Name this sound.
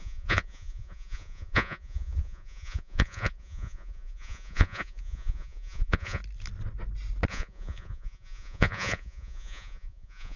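ski pole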